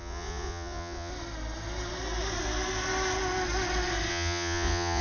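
DJI Mini SE quadcopter's propellers buzzing as it comes in to land. It is a wavering hum that settles to a steady pitch and grows louder toward the end.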